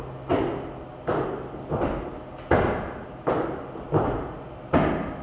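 Burpees done at full speed: hands and chest slapping onto a gym floor, feet landing and overhead hand claps. They make about eight sharp impacts a little under a second apart, each echoing briefly in a large room.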